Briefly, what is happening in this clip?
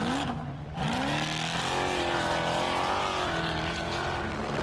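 Off-road race truck engines revving hard, the pitch climbing and dropping repeatedly as trucks power through a sandy turn one after another, with several abrupt breaks in the sound.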